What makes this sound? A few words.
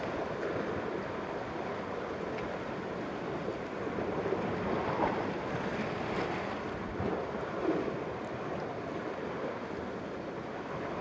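sea waves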